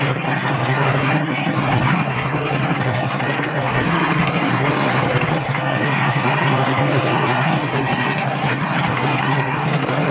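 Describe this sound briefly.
A semi-truck's diesel engine and tyres droning steadily at highway speed on a wet road, heard from inside the cab, with a constant low hum.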